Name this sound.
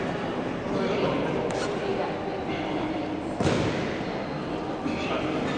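thud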